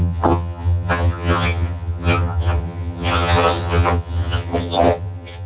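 Christmas ornaments being rummaged through and picked up from a table: irregular rustling and light clicks, with one sharper click about four and a half seconds in.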